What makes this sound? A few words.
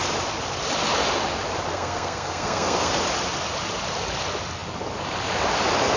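ocean waves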